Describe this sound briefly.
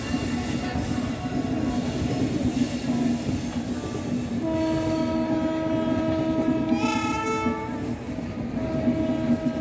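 Passenger train coaches rolling past close by, their wheels rumbling steadily over the track.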